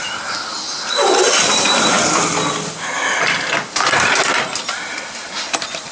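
Scraping and clicking handling noise in two bursts, the first about a second in and the second around four seconds in, as the camera is moved about against a window frame.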